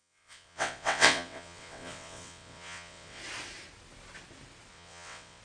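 Dead silence, then a few quick knocks and clatters about half a second in as plastic safety glasses and gloves are handled and set down on a tabletop, then faint room tone.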